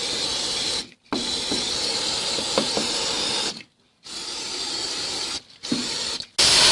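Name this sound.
hose jet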